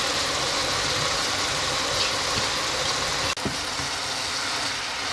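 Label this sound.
pig breathing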